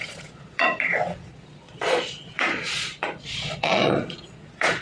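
A plastic spatula stirring a thick curry in a non-stick wok, scraping across the pan and knocking against it with four or so sharp clacks spread through the stirring.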